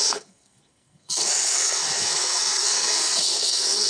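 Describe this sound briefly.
Spray of water hissing onto the hard plastic shell of a welding helmet in three bursts.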